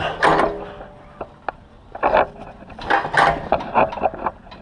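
Recoil starter of a 7 hp Loncin engine being pulled round slowly in short draws, turning the engine over by hand to bring the pump shaft's grub screw into line with the access hole. Several short strokes: one at the start, then a cluster from about two to four seconds in.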